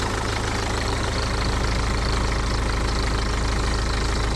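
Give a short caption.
Thomas 173HL skid steer engine running steadily.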